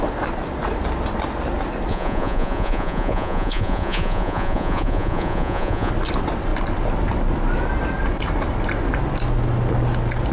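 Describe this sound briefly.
Close-miked chewing of bún đậu mắm tôm (rice vermicelli, fried tofu and pork), with many scattered small wet mouth clicks.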